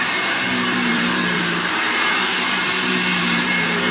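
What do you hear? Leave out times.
1958 Hoover Junior 1334 upright vacuum cleaner running over carpet: a steady rushing whir.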